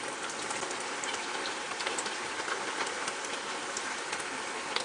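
Sel roti deep-frying in hot oil: a steady sizzle with many fine crackles.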